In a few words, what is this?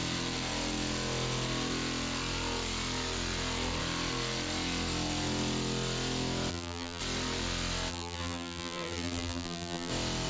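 air sander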